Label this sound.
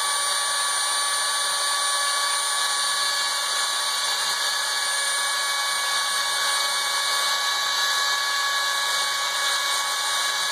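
CNC router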